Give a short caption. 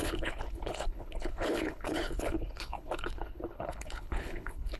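Close-up eating sounds: biting and chewing a sauced lamb chop, with wet smacking and crunching throughout.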